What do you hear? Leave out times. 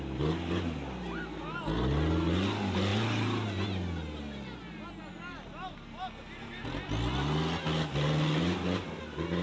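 Off-road trial buggy's engine revving hard in repeated bursts.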